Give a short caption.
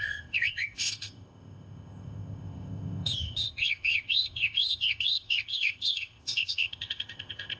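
Orange-headed thrush singing in bursts of fast, varied, high warbling and whistled phrases, broken by short pauses.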